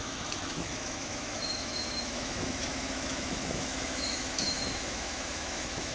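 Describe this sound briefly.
Passenger train carriage pulling away from a station at low speed: a steady rumbling running noise, with a few brief, faint high-pitched squeals now and then.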